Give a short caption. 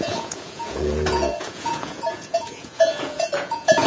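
Cattle in a pen.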